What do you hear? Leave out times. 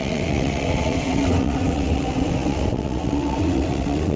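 Keio 5000 series electric train pulling out of the station.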